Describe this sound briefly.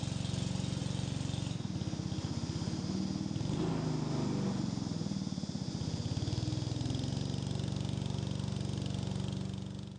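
Small boat's motor running steadily under way.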